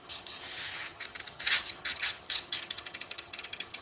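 A zip tie being pulled tight through its head: a short rasp, then a run of ratchet clicks that come faster and faster toward the end.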